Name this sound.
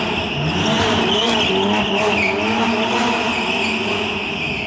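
car engine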